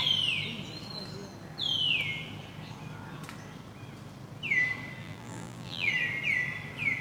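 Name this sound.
bird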